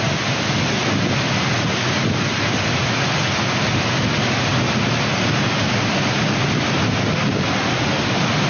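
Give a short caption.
Waterfall's steady rush of falling water, an even, unbroken noise from deep lows to high hiss.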